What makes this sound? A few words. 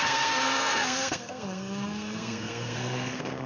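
race car engine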